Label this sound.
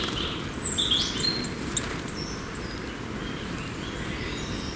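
songbird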